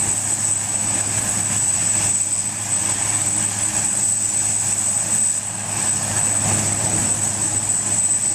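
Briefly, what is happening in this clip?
Eurocopter Super Puma helicopter running on the ground with its main rotor turning, waiting to take off: a steady, high turbine whine over the rotor and engine noise.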